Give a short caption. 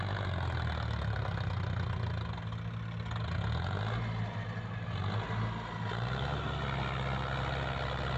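Mahindra Arjun Novo 605 DI tractor's four-cylinder diesel engine running under heavy load as it pulls a loaded trolley through soft dirt.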